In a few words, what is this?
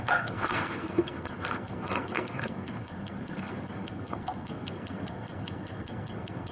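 ticking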